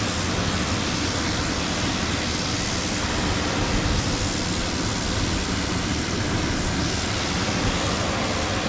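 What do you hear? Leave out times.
Twin-engine turboprop aircraft running on the airport apron: a loud, steady hiss and whine.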